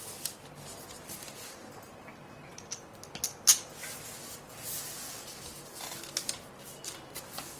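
Light clicks and rubbing of gimbal frame plates, a tube clamp and a small screw being handled and fitted together by hand, with a sharp click about three and a half seconds in.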